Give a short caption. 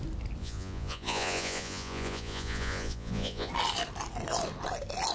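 Close-miked biting and chewing of crispy deep-fried, crumb-coated Korean hot dogs, with dense, irregular crunching and crackling throughout.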